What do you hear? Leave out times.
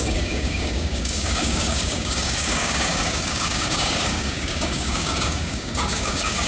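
Freight train tank cars and covered hopper cars rolling past: a steady low rumble of steel wheels on the rails.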